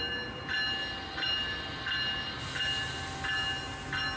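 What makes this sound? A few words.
locomotive bell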